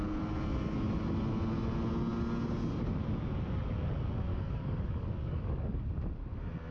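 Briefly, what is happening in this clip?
Beta RR two-stroke enduro motorcycle engine pulling through the gears.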